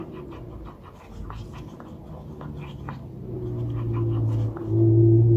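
Wooden stir stick scraping and tapping around the inside of a paper cup of mixed resin, a run of light scrapes and ticks. A low steady hum comes in halfway through and grows louder near the end.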